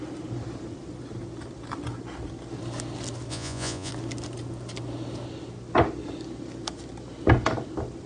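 Sleeved trading cards being shuffled and set down on a tabletop: a scatter of light clicks, then two louder knocks about five and a half and seven seconds in, over a low steady hum.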